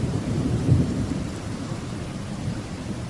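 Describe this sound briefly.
Heavy rain falling steadily.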